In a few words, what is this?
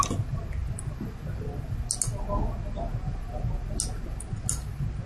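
computer mouse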